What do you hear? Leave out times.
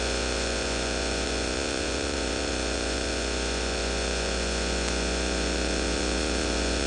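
Steady electrical mains hum, a buzz with many even overtones, holding at one pitch and level.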